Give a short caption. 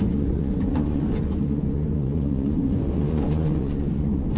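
Rally car's engine running hard at speed, revs rising and falling, heard from inside the stripped cabin, with stones and gravel clattering against the underside in sharp ticks and knocks.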